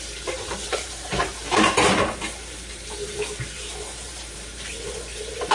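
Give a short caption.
Kitchen faucet running into a stainless sink as hands are rinsed of raw egg.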